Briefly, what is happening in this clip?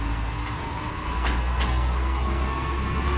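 Diesel engine of a yellow railway track-maintenance vehicle running, with a whine that climbs in pitch as it gathers speed and a few sharp clicks.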